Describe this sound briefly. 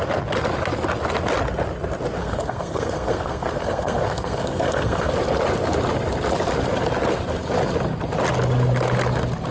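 Plastic toy dump trucks loaded with small toy cars being rolled over dirt and pebbles.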